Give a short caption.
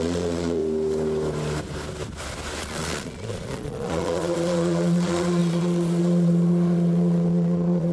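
Evinrude MFE 55 two-stroke outboard with a jet pump running at high revs, pushing an inflatable boat at speed.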